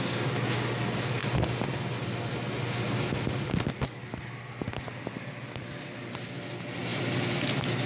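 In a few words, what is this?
hum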